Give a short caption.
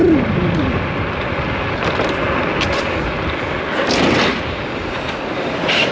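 Steady wind and tyre-on-road rumble from riding a Nami Klima electric scooter.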